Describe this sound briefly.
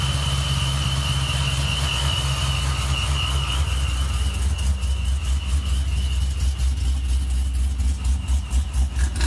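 Supercharged V8 of a fifth-generation Chevrolet Camaro idling. It starts steady with a high whine over it.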